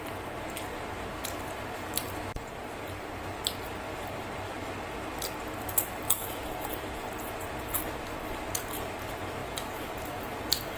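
Eating sounds: wet mouth clicks and smacks of chewing rice and chicken curry eaten by hand, scattered sharp clicks over a steady background hum. About two seconds in comes a sudden louder sound that fades over about a second.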